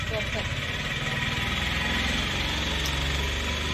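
Wind blowing across the microphone: a steady rushing noise with a low rumble underneath.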